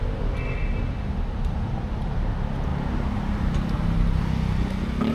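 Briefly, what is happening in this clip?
City street traffic: a steady rumble of vehicle engines, with vehicles passing close by now and then.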